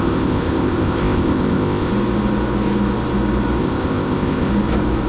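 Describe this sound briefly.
Steady low hum of a Syil X7 CNC vertical milling machine standing idle, with no cutting under way.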